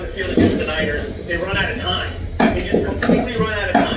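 Indistinct speech playing from a device, with a few sharp knocks on the wooden stairs: the loudest about half a second in, more near the end.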